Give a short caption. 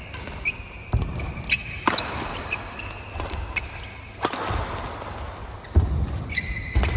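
Badminton rally.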